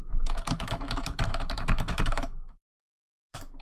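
Rapid typing on a computer keyboard: a dense run of keystrokes lasting about two seconds, then stopping.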